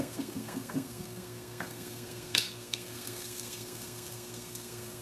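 Sausages sizzling faintly on an electric indoor grill, under a steady low hum. There is a brief chuckle at the start and a single sharp click about halfway through.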